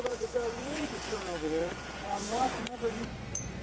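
A person's voice, faint and without clear words, for about three seconds, then a single sharp click.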